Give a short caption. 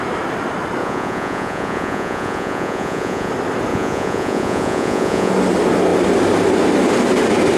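SNCB passenger train approaching and running past along the platform.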